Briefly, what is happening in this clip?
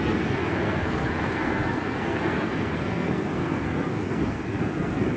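Passenger train hauled by a Class 31 diesel locomotive passing close by: a steady rumble of the locomotive's diesel engine and of the coaches rolling along the track.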